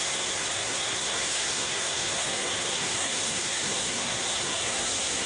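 Double-cylinder V-type 20 HP steam engine driving its alternator, running steadily under test: a continuous machine hum with a broad hiss.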